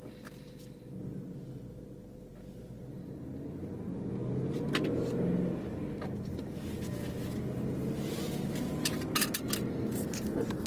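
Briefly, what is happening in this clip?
Supercharged 2019 Ford Mustang GT's 5.0 V8, heard from inside the cabin: idling.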